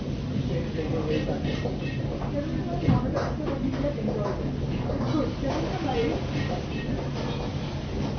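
Wok-station kitchen noise: a steady hum and hiss of the gas wok burners and extraction, with metal ladles scraping and clinking in the woks now and then.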